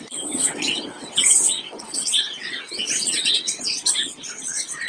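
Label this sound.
sparrow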